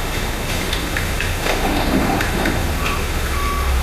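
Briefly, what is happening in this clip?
1980s Norelco drip coffee maker brewing water: irregular soft ticks and small pops from its heater and drip.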